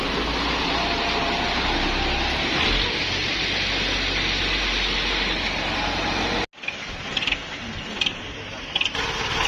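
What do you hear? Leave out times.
Diesel engine of a Belarus MTZ tractor running steadily, its pump freshly redone.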